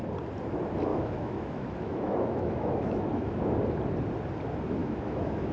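Wind buffeting the microphone in uneven gusts over the steady rush of the river's current along a cobble shore.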